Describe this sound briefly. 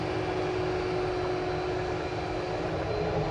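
Boeing 767-300ER freighter's twin turbofan engines running as the jet taxis along the runway: a steady jet rush with a thin whine.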